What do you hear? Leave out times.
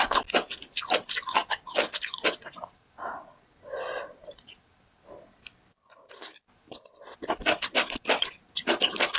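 Enoki mushrooms being chewed close to the microphone: quick, wet, crunchy bites in two long runs.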